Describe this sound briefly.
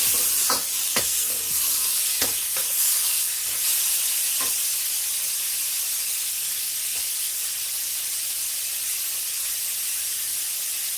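Onions and tomatoes sizzling in a hot wok, stirred with a metal ladle that clicks and scrapes against the pan.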